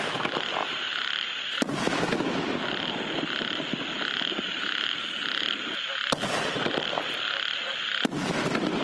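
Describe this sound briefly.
5-inch reloadable canister firework shells fired one after another.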